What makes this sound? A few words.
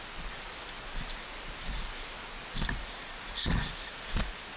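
footsteps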